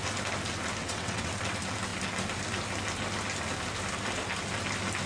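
Sukiyaki simmering in a pan on a gas burner: a steady fine crackle and sizzle of the bubbling soy-sugar broth.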